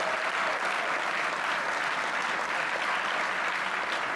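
Large audience applauding steadily, easing off a little near the end.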